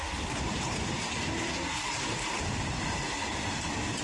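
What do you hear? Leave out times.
Freight train of covered goods wagons rolling past, steel wheels clattering over rail joints in a loose, repeating rhythm with a steady thin ringing note.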